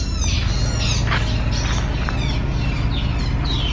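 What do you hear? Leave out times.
Small birds chirping, many short quick calls throughout, over a steady low hum.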